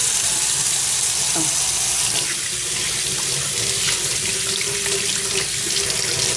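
Kitchen tap running into a stainless steel sink while soapy hands are rubbed and rinsed under the stream, water splashing off them.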